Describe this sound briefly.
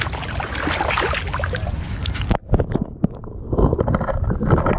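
Water splashing and sloshing as a flathead held in lip grips is lowered into shallow water.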